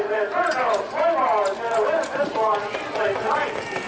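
Voices talking throughout, over the hoofbeats of a standardbred trotter pulling a sulky past on the track, heard as a few sharp ticks.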